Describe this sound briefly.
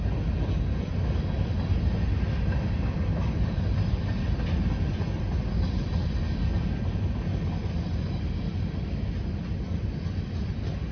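Freight train cars rolling past on the rails.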